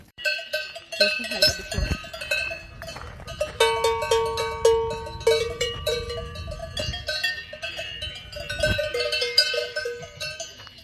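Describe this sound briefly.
Several cowbells worn by grazing Brown Swiss cows clanging irregularly, their ringing tones overlapping.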